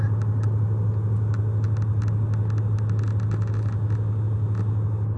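Deep, steady drone of a passing Rhine cargo barge's diesel engine, over a rushing haze of noise.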